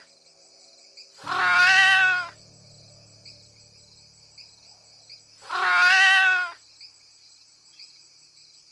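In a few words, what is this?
cat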